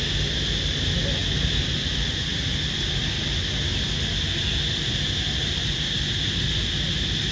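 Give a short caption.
Steady high-pitched insect drone, a constant buzz over a low rumble.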